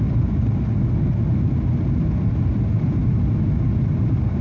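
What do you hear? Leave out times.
Steady low rumble of a Boeing 737's engines and airflow heard inside the passenger cabin during final approach.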